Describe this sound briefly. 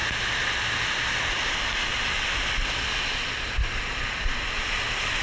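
Loud, steady rush of water from a FlowRider sheet-wave machine pouring up its slope, heard close to the churning surface.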